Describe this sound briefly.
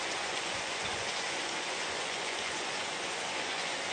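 Steady rain falling on a wet tiled courtyard and potted plants, an even hiss of countless drops.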